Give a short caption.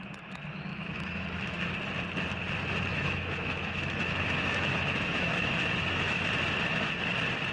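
Snowplow vehicle's engine running under load as it pushes snow.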